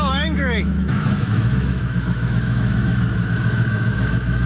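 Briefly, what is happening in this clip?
Car engine running, a steady low drone.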